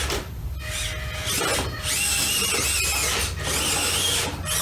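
EAZY RC Arizona 1/18-scale mini RC crawler's electric motor and gears whining in short throttle bursts as it crawls over the rock section. There are two longer runs of about a second each in the second half, and a sharp knock about one and a half seconds in.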